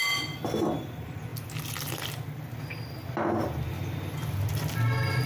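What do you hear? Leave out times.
Metal spoon stirring thick gram-flour batter in a glass bowl, scraping and clinking against the glass, with a few louder clinks.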